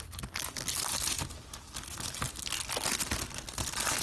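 Plastic shrink wrap being torn and crinkled off a Blu-ray case, in irregular crackling bursts.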